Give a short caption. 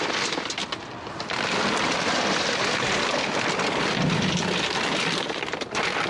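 Rummaging in a metal dumpster.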